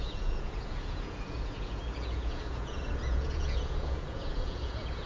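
Small songbirds chirping and twittering in short, scattered high calls, over a low rumble that swells about halfway through.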